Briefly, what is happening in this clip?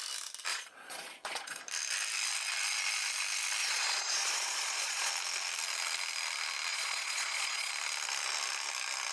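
3D-printed plastic clockwork motor.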